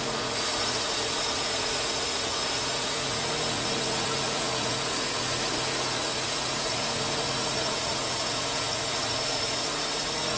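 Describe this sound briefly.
Quadcopter drone's motors and propellers whining steadily: a high-pitched whine over an even hiss.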